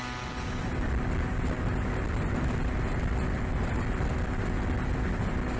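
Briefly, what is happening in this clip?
Onboard sound of a DLE 60 two-stroke gasoline engine driving a VTOL drone in cruise flight, a steady drone heard on the airframe's camera.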